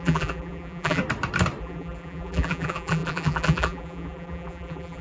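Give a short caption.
Fast typing on a Keychron V1 mechanical keyboard.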